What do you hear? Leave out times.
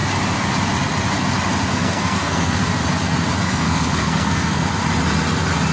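Crown Sumo rice combine harvester's diesel engine running steadily while it travels on its tracks, with its warning alarm beeping at an even pace.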